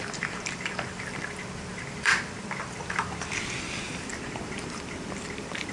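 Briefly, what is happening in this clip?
Cats chewing and licking bone-in chunks of raw chicken leg and thigh, a run of small irregular wet clicks and crunches.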